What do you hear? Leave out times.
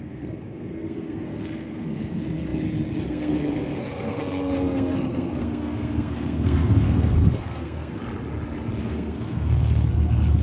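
Piston engine of a propeller aerobatic display plane droning overhead.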